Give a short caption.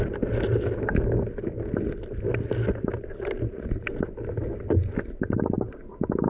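Muffled underwater sound from an action camera held beneath the surface: a steady low rumble with scattered clicks and knocks as a hand works through seaweed and pulls out a sea urchin.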